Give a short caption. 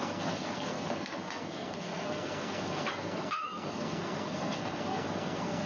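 Masala gravy sizzling in a pan over a gas flame while a ladle stirs it, with a few short clinks of the ladle against the pan.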